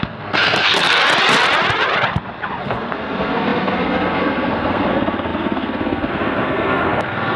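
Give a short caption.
Military helicopter flying, its engine and rotor tone sliding in pitch, broken by several bursts of gunfire.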